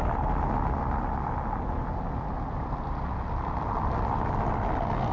On the corner of Eyre Place and Eyre Crescent, Edinburgh, Edinburgh, UK - Cobblestones and Clock
Walking around Edinburgh I noticed the partciular sound produced by vehicles driving over the cobblestones, and the noise of the rubber on the tyres. I stopped to record this sound, and towards the end of the recording, very nicely, a clock in a house on the corner struck 12. It is very faint, but I love that now I know - through listening - that the household on the corner has a beautiful clock that sometimes makes a duet with the traffic sounding on the cobblestones.